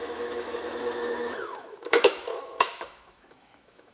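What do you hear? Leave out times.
Stand mixer motor running steadily with its paddle in a steel bowl.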